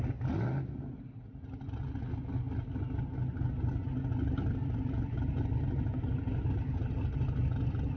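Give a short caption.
A drag-racing pickup truck's engine runs with a loud steady rumble.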